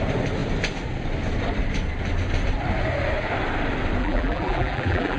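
Steady low engine rumble from heavy machinery at close range, with a few brief sharp clicks.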